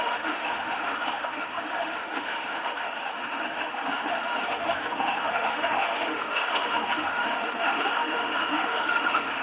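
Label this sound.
lathe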